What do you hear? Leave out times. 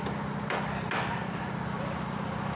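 Several sharp hammer blows at irregular intervals from roofing work.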